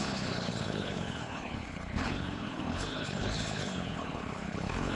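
Stihl FS 131 brush cutter's 4-MIX engine running hard with a saw blade cutting through thick weeds and brush. The engine pitch rises and falls over and over as the blade is swung through the stems.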